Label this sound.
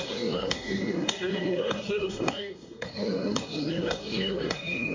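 hammer on anvil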